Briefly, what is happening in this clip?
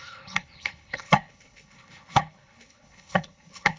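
Knife chopping through melon slices onto a wooden chopping block.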